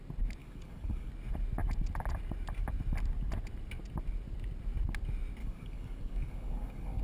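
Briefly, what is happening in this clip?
Mountain bike riding down a dirt singletrack: a low rumble of the tyres on the dirt, with frequent quick clicks and knocks as the bike rattles over bumps.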